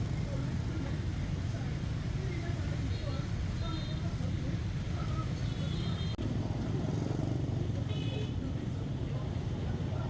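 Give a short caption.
Heavy rush-hour street traffic, mostly motor scooters and cars, a steady engine and tyre rumble with short horn toots now and then.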